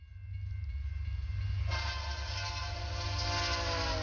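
Locomotive air horn sounding one long chord over the low rumble of a train. The horn is a fainter steady tone at first and becomes much louder about two seconds in.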